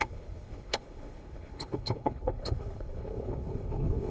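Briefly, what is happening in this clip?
Small ride-on backyard train hauling a car of firewood logs along its track.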